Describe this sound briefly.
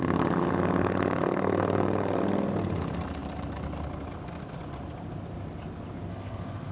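A motor vehicle passing by. Its engine and road noise swell.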